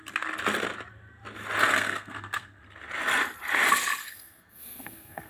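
A hand-held plastic toy shaken hard in four bursts, small pieces rattling and clattering inside it as it is shaken empty.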